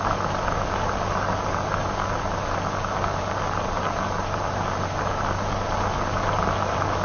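Steady hiss with a low hum underneath: the background noise of an old film soundtrack, with no distinct sound events.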